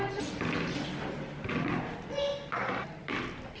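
Several sharp knocks and clunks of a metal baking tray and plates being handled on a countertop, with a little speech between them.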